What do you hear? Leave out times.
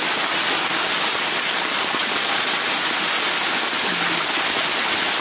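Steady rushing and splashing of water jetting from an inlet pipe into a concrete tank crowded with hybrid magur catfish.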